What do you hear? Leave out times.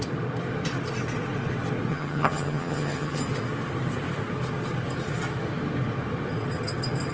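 Small metal carburetor parts clicking and clinking as they are handled and fitted together.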